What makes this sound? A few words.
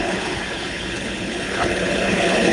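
room noise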